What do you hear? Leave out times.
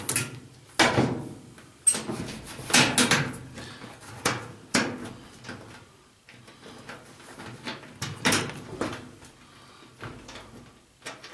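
Irregular clicks and knocks of a three-wire dryer power cord's wire ends and metal parts being handled against the dryer's sheet-metal back panel as the wires are fitted onto the terminal block.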